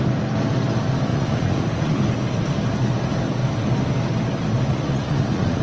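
Steady hum and hiss of a cylinder-fed gas burner flame under an iron karahi, with chicken sizzling in ghee.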